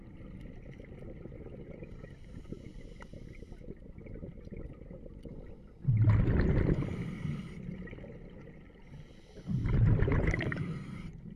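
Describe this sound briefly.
A scuba diver's exhaled breath bubbling out of the regulator underwater.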